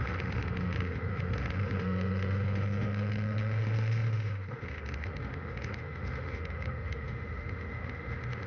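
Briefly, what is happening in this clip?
Motorcycle engine running while riding, its pitch rising and falling with the throttle, with wind noise and crackle. The recording is a cheap camera's low-quality audio.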